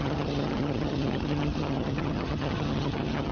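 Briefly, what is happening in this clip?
Heavy wind buffeting the microphone at riding speed, with the steady drone of the Aprilia Tuareg 660's parallel-twin engine underneath.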